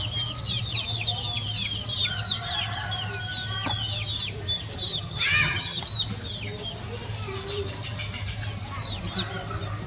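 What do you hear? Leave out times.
Yard chickens: a dense run of short, high, falling peeps and chirps.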